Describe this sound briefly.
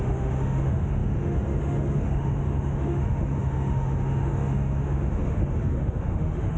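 Tractor engine running steadily under load while pulling a field implement, heard from the cab roof.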